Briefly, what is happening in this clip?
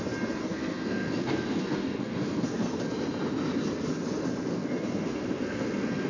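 Freight cars of a CN manifest train rolling steadily past, a loud even rumble with the wheels clicking over the rail joints. A thin steady high tone sits above the rumble.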